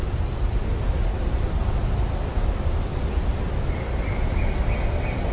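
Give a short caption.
A young bird calling repeatedly from out of sight.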